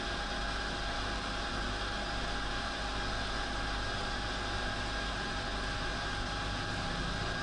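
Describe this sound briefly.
Steady mechanical background hum and hiss with a few fixed whining tones.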